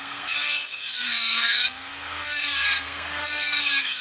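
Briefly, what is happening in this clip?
Dremel rotary tool with an abrasive cut-off wheel grinding through a metal stop on a floppy drive chassis.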